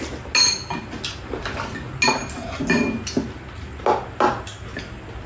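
Metal chopsticks and a spoon clinking against ceramic bowls and a pan while eating: a scattered handful of sharp clinks with a short ring, the loudest under half a second in and two more close together past the middle.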